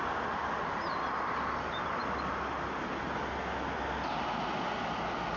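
Car engines running at low speed as cars pull away and pass, over a steady street noise. The sound shifts abruptly about four seconds in.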